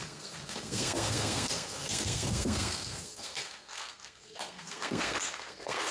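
Cardboard rustling and scraping, with a few light knocks, as a boxed model is pulled out of a shipping carton and set down on a glass tabletop.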